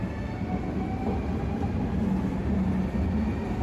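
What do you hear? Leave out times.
Dutch VIRM double-deck electric intercity train (two four-car units) pulling away from a platform.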